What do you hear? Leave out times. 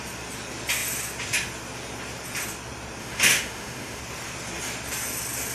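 A three-speed bicycle being worked by hand while its rear wheel and caliper brakes are tested. There are a handful of short clicks and brief scrapes.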